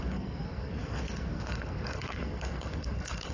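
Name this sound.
snack packet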